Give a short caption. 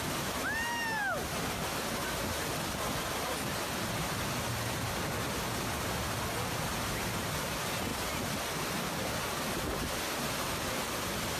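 Steady rushing water from a FlowRider surf simulator, its pumped sheet of water pouring over the riding surface.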